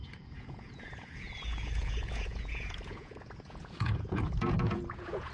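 A canoe paddle being picked up and knocking several times against the canoe's hull, a run of sharp knocks about three and a half to four and a half seconds in.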